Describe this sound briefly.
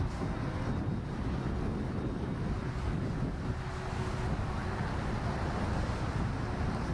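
Steady rushing noise of wind buffeting the microphone, mixed with the rumble of two freight trains rolling past and of cars and a truck passing on the highway.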